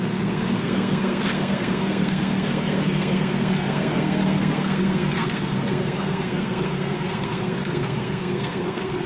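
Steady outdoor background drone: a low hum that eases off about halfway through, under a thin, steady high whine, with a few faint ticks.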